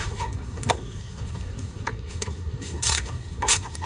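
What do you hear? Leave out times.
Socket ratchet wrench clicking as bolts are turned out.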